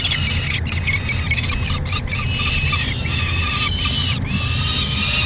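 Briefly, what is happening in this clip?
Peregrine falcons calling during a prey feeding in the nest box.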